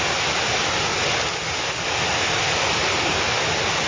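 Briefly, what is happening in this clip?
Steady rushing noise of an electric stand fan's airflow, an even hiss that does not change.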